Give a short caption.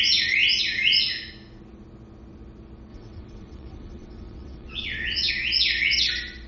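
African grey parrot imitating the door chime of a Ring home alarm: two bouts of quick, repeated falling whistled notes.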